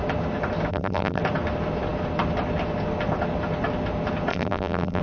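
Boar-bristle shaving brush whipping soap into a lather in a bowl: faint, irregular ticking and clicking of the bristles against the bowl.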